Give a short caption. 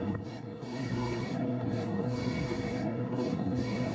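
Metal lathe running at slow speed, its cutting tool turning the inside of the rim of a cast flywheel: a steady hum with several held tones under the sound of the cut.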